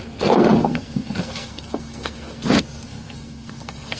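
Two large catfish being handled on a boat deck: a few thumps and scuffs, the loudest in the first second and another near the middle, over a faint steady hum.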